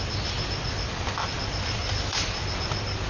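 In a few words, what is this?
insect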